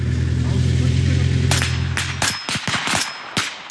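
Assault rifles firing blank rounds: about ten sharp shots at irregular spacing in the second half. Under them at first is a low steady hum that cuts off about two and a half seconds in.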